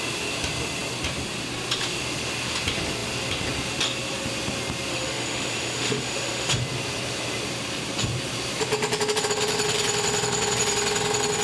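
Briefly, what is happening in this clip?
Milwaukee MX Fuel cordless breaker hammering concrete.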